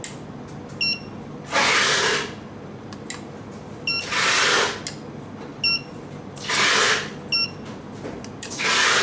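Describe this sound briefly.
Four-channel RF remote control kit being switched: sharp clicks of buttons and relays.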